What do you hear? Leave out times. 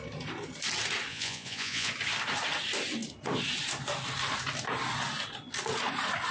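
Plastic squeegee rubbing and scraping over a self-adhesive vinyl sheet as it is pressed flat onto a kitchen counter, in repeated hissy strokes with scattered sharp clicks and knocks.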